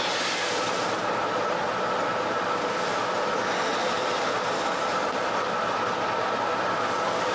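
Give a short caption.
Electrically driven 1.5 kg rotor spinning up under speed control: a faint, steady hum with a few high tones over a soft hiss.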